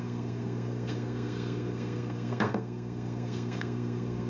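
Steady low hum of running aquarium pump equipment, with two quick knocks about two and a half seconds in.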